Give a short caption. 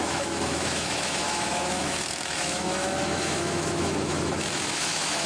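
Excavator-mounted FAE SCM stump cutter grinding a stump: the machine runs loud and steady, its pitch wavering up and down as the rotor's teeth bite, over the crunch of wood being chipped.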